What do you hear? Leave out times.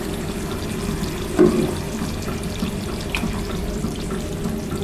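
Hot water being poured into a pan of frying rice, chicken and potatoes, a steady watery hiss and sizzle, with several sharp knocks against the pan spread through.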